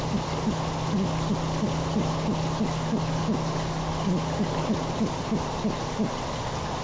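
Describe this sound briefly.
Owl hooting.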